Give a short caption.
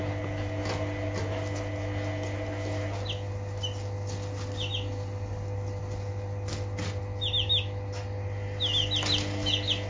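Three-week-old Barred Plymouth Rock chicks peeping: short, high, falling cheeps in quick runs of two to four.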